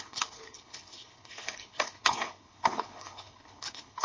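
Scattered clicks and taps, about ten at uneven intervals, from multimeter test leads and alligator clips being handled and clipped onto a circuit board.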